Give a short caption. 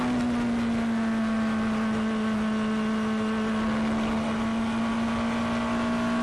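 Onboard sound of an FIA Formula Two car's turbocharged 1.8-litre four-cylinder engine at racing speed, its note holding near-steady with small steps in pitch at gear changes.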